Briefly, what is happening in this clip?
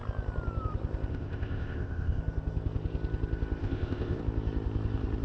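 Helicopter rotor and engine, with the rotor's fast, even beat running steadily as it flies overhead.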